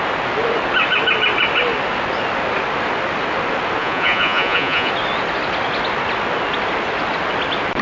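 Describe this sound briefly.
Green woodpecker calling.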